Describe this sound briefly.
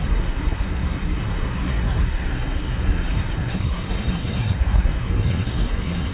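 Wind rushing over the microphone of a paraglider in flight.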